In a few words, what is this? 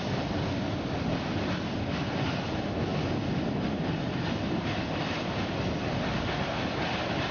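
train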